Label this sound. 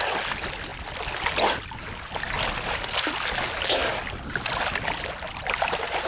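swimming splash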